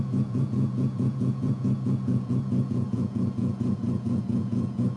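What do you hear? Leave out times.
Bridgeported Mazda 13B two-rotor rotary engine heard from the driver's seat.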